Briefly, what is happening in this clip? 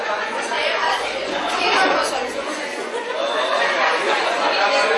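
A man speaking into reporters' microphones, with crowd chatter in a large room behind him.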